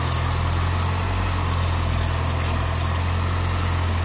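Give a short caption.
Yanmar GC70 rice combine harvester's engine running steadily with a deep hum as the machine drives slowly on its crawler tracks.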